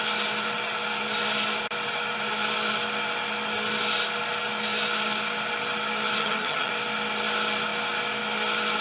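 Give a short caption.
Benchtop belt-and-disc sander running with a steady motor hum while a small piece is sanded against the disc.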